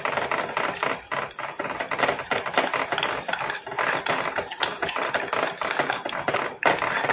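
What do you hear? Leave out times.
Metal spoon stirring and beating egg, sugar and yeast in a ribbed glass bowl: fast, continuous clinking and scraping of the spoon against the glass.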